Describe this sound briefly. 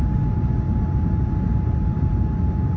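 Steady jet engine and airflow rumble heard inside an airliner cabin during descent, with one constant mid-pitched hum running through it.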